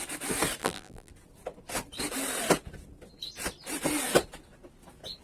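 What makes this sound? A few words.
cordless drill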